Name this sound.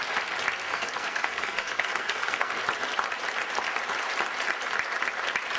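audience applause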